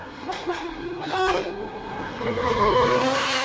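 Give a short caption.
Pagani Huayra R's V12 race engine at high revs.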